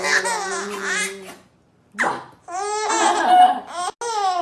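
A baby laughing hard, high-pitched laughs that slide down in pitch, in two long bouts broken by a pause of about a second near the middle.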